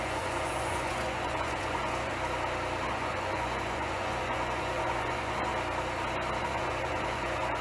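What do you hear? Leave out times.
Yamaha MT-09 Tracer's 847 cc three-cylinder engine idling steadily on its quiet stock exhaust.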